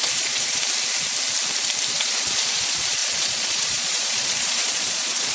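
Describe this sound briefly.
Beef offal (tripe, intestines and liver pieces) sizzling on a Zojirushi electric grill plate, a steady frying hiss.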